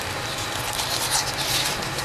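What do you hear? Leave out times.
Paper lobby cards handled by hand.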